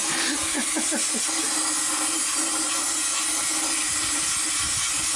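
Aerosol brake cleaner sprayed in one long, steady hiss into an open differential housing.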